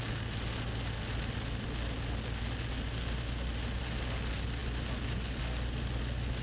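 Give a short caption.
Inside a car driving through heavy rain: a steady low engine-and-road drone under an even hiss of rain and wet road spray on the car.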